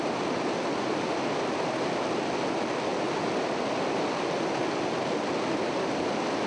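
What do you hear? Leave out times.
Steady aircraft noise heard from on board: engines and rushing air making an even, unbroken roar.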